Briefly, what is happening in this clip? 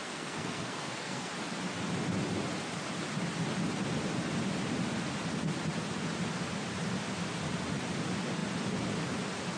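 Tropical thunderstorm: steady heavy rain.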